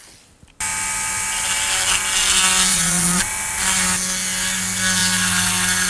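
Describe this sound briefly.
Small corded handheld rotary tool running at high speed, its bit cutting into a wooden lure body to make the recess for the lead ballast.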